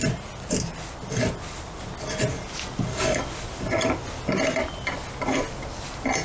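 Hand tap in a T-handle tap wrench cutting threads for a 3/8 in. bolt into a steel plate, turned by hand in short strokes. Metal scrapes and creaks, about two a second.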